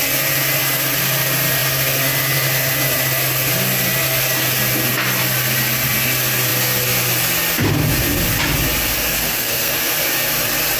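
A steady low machine hum over hiss, with a sharp click about halfway through; the hum stops about seven and a half seconds in, with two knocks close together.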